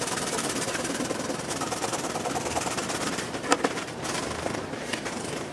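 Paper towel rubbing chrome polish onto the pitted chrome trim of a quarter-window frame, a faint scrubbing, with a single sharp click about three and a half seconds in.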